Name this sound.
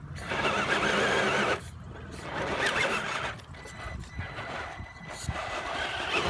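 RC car motor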